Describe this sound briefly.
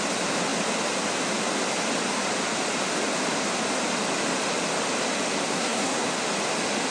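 Inversnaid Falls waterfall: water falling steadily, an even hiss with little deep rumble.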